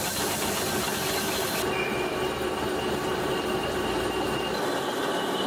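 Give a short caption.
Machine-shop noise from CNC lathes turning carbon-steel flanges.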